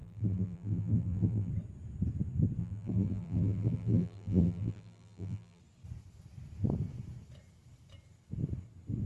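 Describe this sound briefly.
Hammer tapping a driver to seat a new wheel-bearing race into the bore of a Ford E250 front hub, steel on steel.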